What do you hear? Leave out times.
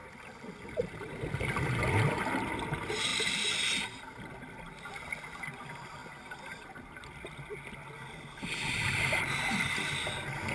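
Scuba regulator breathing underwater.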